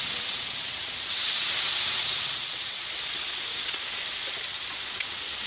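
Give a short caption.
Pork belly strips sizzling on the hot ridged plate of a Snow Peak Grill Burner: a steady high hiss of frying fat with scattered sharp pops and spits.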